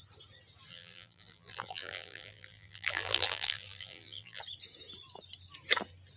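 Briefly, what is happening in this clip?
A steady high-pitched insect buzz throughout.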